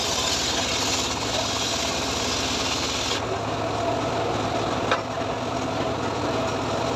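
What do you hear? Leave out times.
Homemade engine-driven table circular saw ripping a teak log lengthwise.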